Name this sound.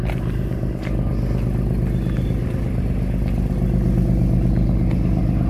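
engine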